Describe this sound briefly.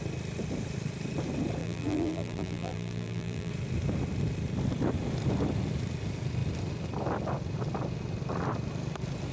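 Small motorcycle engine running steadily while riding, with knocks and rumble from the road.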